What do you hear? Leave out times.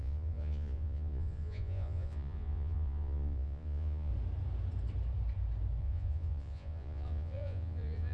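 Offshore sportfishing boat's engine running with a loud, steady low rumble.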